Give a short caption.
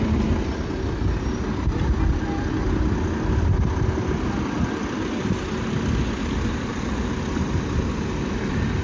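Street noise in a car park with a low rumble and a few knocks.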